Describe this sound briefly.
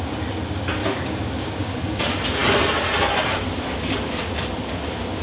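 Large plywood sheets being handled in a workshop over a steady low rumble.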